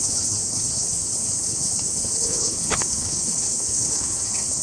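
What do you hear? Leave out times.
Steady, unbroken high-pitched drone of an insect chorus.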